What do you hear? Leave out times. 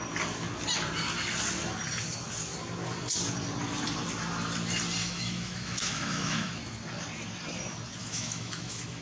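Macaques giving a few short, sharp, high-pitched squeals.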